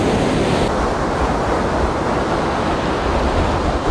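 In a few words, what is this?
ocean waves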